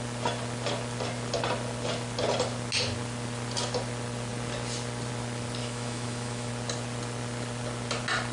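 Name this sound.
screwdriver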